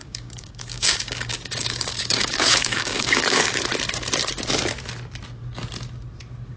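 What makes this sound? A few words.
card pack wrapper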